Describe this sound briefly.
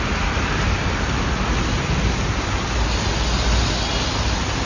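Steady rain falling on wet pavement, an even hiss that swells a few times and slowly grows quieter.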